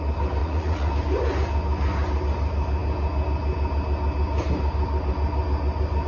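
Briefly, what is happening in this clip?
Electrolux W75MP washer-extractor spinning its drum at high speed in the extended final extraction spin.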